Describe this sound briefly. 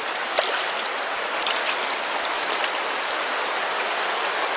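Shallow river running over rocks: a steady rush of water.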